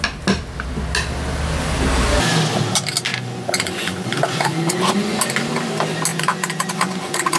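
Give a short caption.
Scooter tire being worked on its wheel rim by hand with tire levers: repeated irregular metallic clinks and knocks of levers and tools against the rim, with rubber rubbing between.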